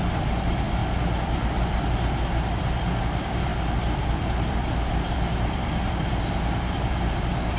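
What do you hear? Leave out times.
Diesel railcar's engine idling steadily at a low, even hum while it stands at the platform.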